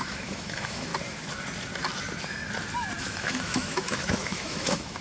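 Outdoor background with a faint steady high hum, scattered soft clicks and rustles, and one brief high squeak about three seconds in.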